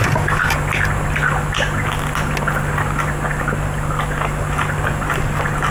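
Close-miked mouth sounds of a person chewing and biting spaghetti and raw kenikir leaves: many short, irregular clicks over a steady low hum.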